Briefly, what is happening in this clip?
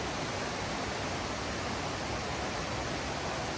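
Fukiware Falls, a broad curving waterfall, with its river running fast over the bedrock: a loud, steady rush of water.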